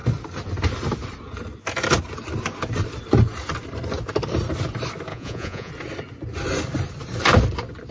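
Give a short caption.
Box cutter slicing through cardboard and packing tape: uneven scraping and small clicks.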